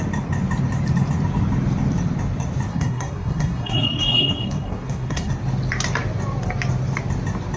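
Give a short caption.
Steady low hum of an idling engine.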